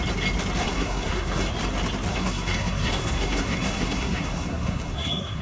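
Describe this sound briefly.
Steady engine noise with a low hum, running without a break.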